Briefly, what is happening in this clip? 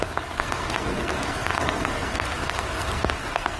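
Rain falling in woodland: a soft hiss with many scattered raindrops ticking on leaves and ground.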